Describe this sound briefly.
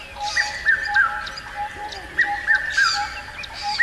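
Birds calling.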